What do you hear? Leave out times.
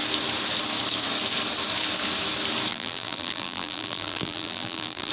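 Water sprayed from a hand-held nozzle onto a gas grill, splashing steadily on its metal lid and control panel and running off in streams.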